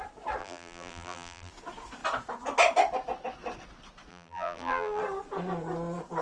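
Chickens clucking in the coop: several pitched, wavering calls, with a louder spell of clucking in the second half.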